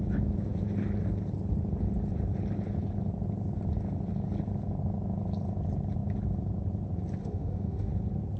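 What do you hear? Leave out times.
Steady low hum of a boat engine running, with a few faint light clicks over it.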